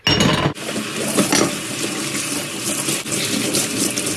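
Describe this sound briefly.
Kitchen sink cleaning: metal gas-hob burner grates knocking and clattering against a stainless steel sink as they are scrubbed in soapy water, with several sharp clatters.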